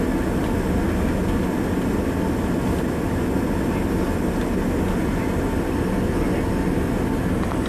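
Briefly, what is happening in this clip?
Steady cabin drone inside an Embraer ERJ145 regional jet in flight: the rush of airflow over the fuselage and the hum of its rear-mounted Rolls-Royce AE3007 turbofans.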